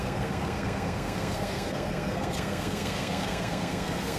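Steady low roar of the stove burner under an iron kadai, with a slotted ladle stirring and scraping through thick curry in the pan, giving a few light clicks.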